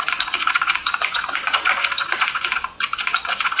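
Typing on a computer keyboard: rapid runs of keystrokes with a brief pause about three seconds in.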